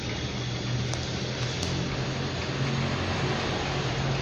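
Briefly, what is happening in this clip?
Electric fan running with a steady whir and a low hum.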